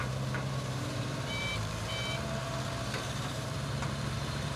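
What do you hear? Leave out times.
Caterpillar 312B tracked excavator's diesel engine working under load, with the bogged dump truck's engine also running, as the excavator's bucket pushes the truck out of the mud. The engine note rises and falls in steps, with occasional sharp knocks.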